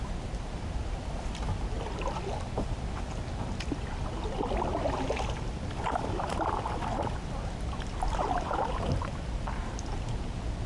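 Shallow marsh water sloshing and splashing in irregular bursts as a person and a dog move through it, over a low steady rumble.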